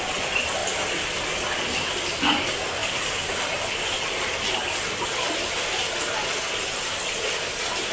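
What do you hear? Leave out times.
Steady rushing background noise like running water.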